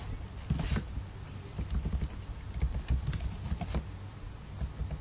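Typing on a computer keyboard: a few separate keystrokes, spaced out, over a steady low rumble.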